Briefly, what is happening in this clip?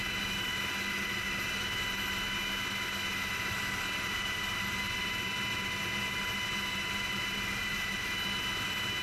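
Military helicopter heard from inside the cockpit: a steady engine and rotor drone with a constant high-pitched whine running through it.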